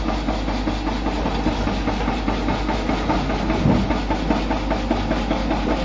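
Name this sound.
excavator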